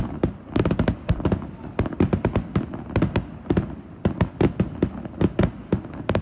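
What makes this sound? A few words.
fireworks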